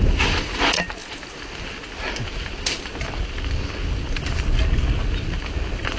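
Wind buffeting the camera microphone while riding a mountain bike, a loud low rumble that eases off about a second in, just after a sharp click. It continues as a quieter rumble with a few light clicks.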